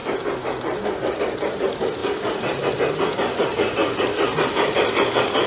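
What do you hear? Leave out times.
G scale model steam locomotive and its short freight train running past on garden track.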